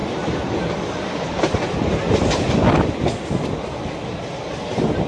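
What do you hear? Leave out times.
Mumbai suburban electric local train (EMU) running, a steady rumble with a few sharp wheel clacks scattered through.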